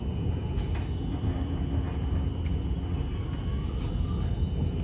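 Tram running, heard from inside the car: a steady low rumble of wheels on rails, with a faint steady high whine and a few light clicks.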